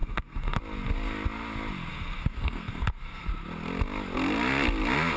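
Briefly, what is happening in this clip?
Honda CRF250R's 250 cc four-stroke single-cylinder engine revving up and down again and again as the dirt bike is ridden hard around a motocross track, close to the microphone, with many short knocks and rattles from the rough ground.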